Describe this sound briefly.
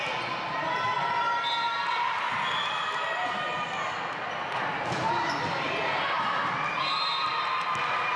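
Indoor volleyball in a large sports hall: a steady din of many players' and spectators' voices calling and shouting, echoing off the hall, with sharp slaps of the ball being hit and bouncing on the court.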